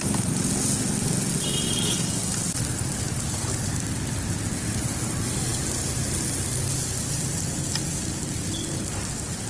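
Pork belly slices sizzling steadily on a tabletop barbecue grill, with a couple of light clicks of metal tongs over a low background hum.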